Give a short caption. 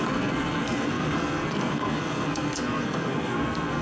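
Steady background hum with a few sharp clicks and taps of hand tools working on the engine.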